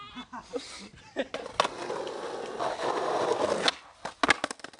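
Skateboard wheels rolling on rough asphalt for about two seconds, after a few knocks as the rider gets going. The rolling ends in the sharp pop of the tail, and about half a second later a quick cluster of clacks comes as the board and trucks hit the street.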